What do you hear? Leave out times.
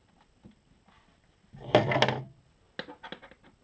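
Scattered light clicks and taps of gloved hands handling the gas fittings and hoses inside an open portable generator.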